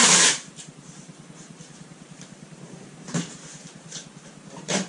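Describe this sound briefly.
A cardboard box being handled and taped with brown packing tape: a run of short, irregular scrapes and rustles.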